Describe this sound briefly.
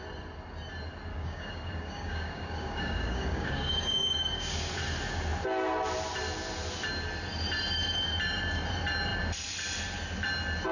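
Train's multi-chime air horn sounding four blasts, the third shortest, in the long-long-short-long pattern for a grade crossing, over the steady low rumble of the passing train.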